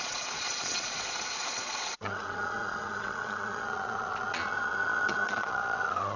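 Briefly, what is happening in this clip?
DeLonghi PrimaDonna Class bean-to-cup coffee machine at work making a latte macchiato.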